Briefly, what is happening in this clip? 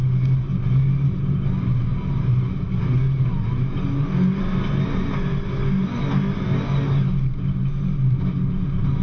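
Rally car engine driven hard, heard from inside the stripped, roll-caged cabin, its revs rising and falling with throttle and gear changes.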